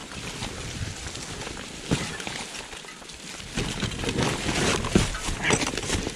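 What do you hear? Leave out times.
Mountain bike riding down a rough dirt trail strewn with leaves. The tyres rumble and crunch over the ground, and the bike clatters with many short knocks and rattles.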